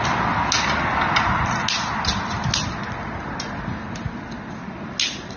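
Dry tree branches snapping as they are broken by hand for firewood: a few sharp, short cracks at uneven intervals, with smaller crackles between.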